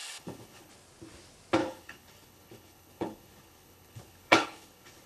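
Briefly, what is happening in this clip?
Ghee sizzling in a stainless steel frying pan with rice frying in it: a steady hiss with small crackles.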